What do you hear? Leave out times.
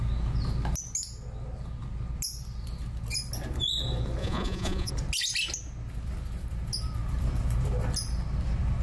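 Lovebirds giving short, high-pitched chirps and squeaks at irregular intervals, over a steady low rumble.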